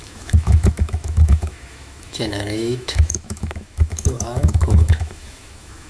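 Typing on a computer keyboard: two runs of quick keystrokes, the first in the first couple of seconds and the second in the latter half. A short murmured voice sounds in between.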